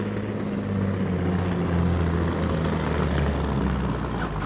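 Diesel engine of a truck-pulling competition truck running flat out under heavy load as it drags the weight sled: a steady low drone that swells about two seconds in and eases near the end. The truck seems to be labouring in too high a gear.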